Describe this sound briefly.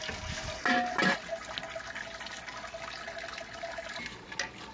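Water running and splashing in a home-brewing kettle as mash and sparge water are handled.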